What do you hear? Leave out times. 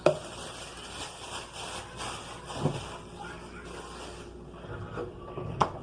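Kitchen clatter: three sharp knocks of things being handled or set down, the last the loudest.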